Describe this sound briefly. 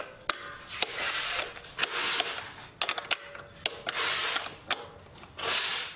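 A 14 mm wrench tightening the nuts on a servo motor's mounting bracket, in short repeated bursts of rapid metal clicking and rasping as the wrench is worked back and forth.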